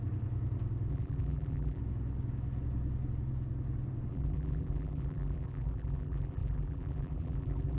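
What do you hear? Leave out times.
A car driving at a steady pace: a steady low engine hum with road noise.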